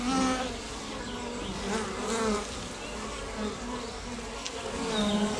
Soundscapes > Nature
ANMLInsc Bees Close GILLE HOFEFELD Oktava MK4012 BFormat 5.23 16-48-24
ambience, 3D, spatial, ambisonics